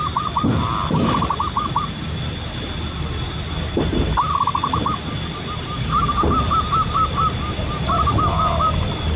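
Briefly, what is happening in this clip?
Zebra dove (perkutut) cooing in several bursts of quick rolling notes: a wild dove starting to answer the lure.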